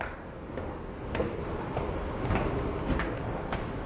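Footsteps going down stairs, a sharp step about every half second, over the low rumble of a handheld camera being moved.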